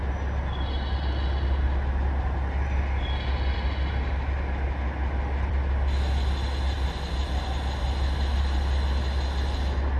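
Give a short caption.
521 series electric multiple unit standing at the platform, its onboard equipment giving a steady low hum.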